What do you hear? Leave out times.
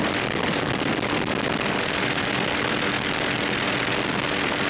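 Helicopter cabin noise in flight.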